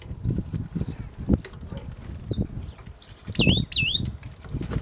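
Great tits fluttering and landing at a wooden bird feeder: repeated close wingbeats and light taps on the wood. A few thin, high bird calls sound over them, the loudest pair about three and a half seconds in, each dropping sharply in pitch.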